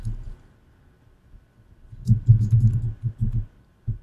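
Typing on a computer keyboard: a quick run of keystrokes about two seconds in, and a single tap near the end.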